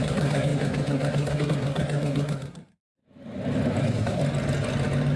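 Hot rod pickup truck's exposed engine running through its short side pipes as the truck rolls slowly by, a steady rumble. The sound cuts out for a moment about halfway, then comes back.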